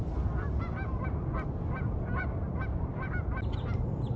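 Geese honking nearby: short, repeated calls, about three a second, over a steady low rumble.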